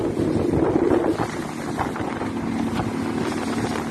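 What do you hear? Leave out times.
Motorboat engine running steadily at speed, a constant drone under the rush of water and wind buffeting the microphone, as the boat tows a parasail.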